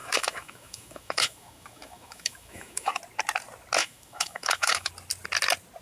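A dog chewing a red plastic Solo cup: irregular sharp crunches and crackles of the plastic, in short clusters with pauses between.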